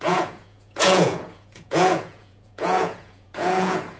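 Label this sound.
hand blender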